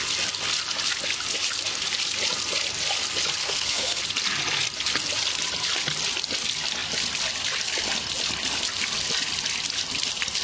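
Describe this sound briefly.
Water from an outdoor tap running into a metal bowl.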